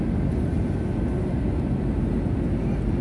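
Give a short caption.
Steady airliner cabin noise, a broad even rumble with a faint steady whine.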